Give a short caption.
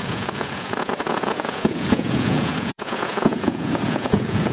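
Aerial fireworks display: a continuous crackle of bursting shells and crackling stars, with frequent sharp bangs.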